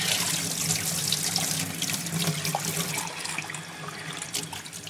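Tap water running and splashing into a glass dish held in a sink, rinsing acid out of freshly nitrated cotton. A steady hiss of water with small splashes, thinning a little near the end.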